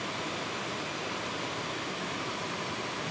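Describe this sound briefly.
Brownstone Falls, a tall waterfall dropping into a rocky gorge, rushing steadily.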